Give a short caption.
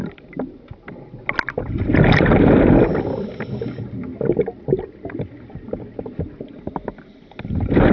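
Scuba diver's exhaled breath bubbling out of the regulator underwater.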